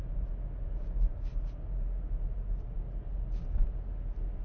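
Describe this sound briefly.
Steady low rumble of a car driving at road speed, heard from inside the cabin, with a few faint ticks here and there.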